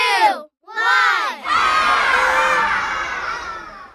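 A group of children shouting the last two numbers of a countdown, "two" and "one", about a second apart, then cheering and yelling together for about two seconds before it fades out near the end.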